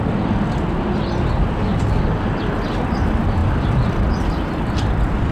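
City street ambience: a steady low rumble of traffic, with a few faint, short high chirps scattered through it.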